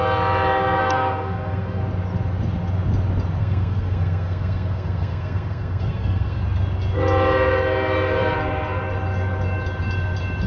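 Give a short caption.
Iowa Interstate freight locomotive's air horn sounding three chords, the last one the longest, over the steady low rumble of its diesel engine.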